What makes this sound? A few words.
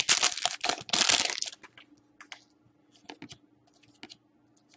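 card pack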